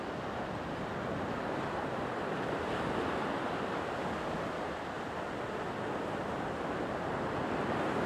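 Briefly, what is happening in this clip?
Surf breaking on a sandy beach.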